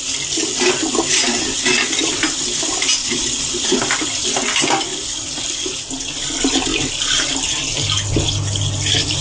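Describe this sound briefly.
Kitchen tap running into a steel sink while crockery is rinsed under it, with occasional knocks and clinks of plates and bowls.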